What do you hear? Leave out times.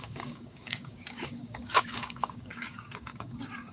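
Calves chewing and snuffling at leaves on dry ground: faint, irregular crunching clicks.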